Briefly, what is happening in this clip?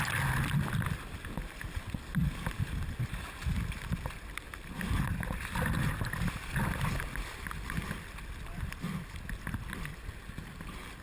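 Whitewater rapids rushing and splashing around a paddled open canoe, with sharp splashes from paddle strokes and waves.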